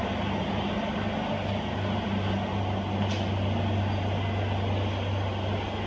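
Steady low hum of commercial kitchen machinery running, with a faint click about three seconds in; the hum eases near the end.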